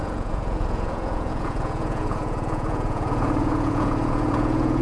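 Royal Enfield motorcycle engine running steadily at cruising speed on the open road, with wind and road noise rushing past; the engine note firms up a little about halfway through.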